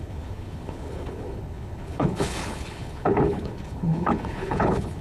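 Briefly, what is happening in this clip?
Wooden compost-bin slats knocking against the wooden bin frame as they are fitted back into its front.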